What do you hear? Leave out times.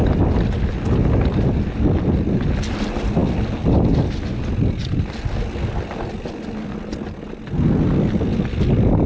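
Wind buffeting the microphone over the rumble of a Specialized Levo SL e-mountain bike's tyres rolling down a dirt singletrack, with scattered clicks and rattles from the bike over bumps.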